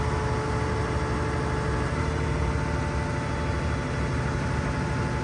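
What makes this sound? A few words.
paver engine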